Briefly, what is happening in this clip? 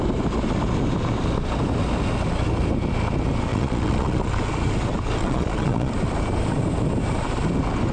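Honda CT125 Hunter Cub's air-cooled single-cylinder four-stroke engine running steadily under way, mixed with wind rush on the microphone.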